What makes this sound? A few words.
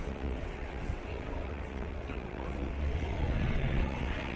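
vehicle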